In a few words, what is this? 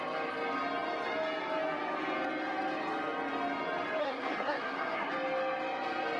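church bells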